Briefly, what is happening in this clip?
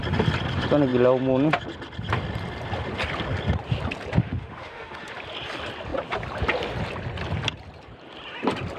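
Wind rumbling on the microphone over the wash of the sea, steady throughout.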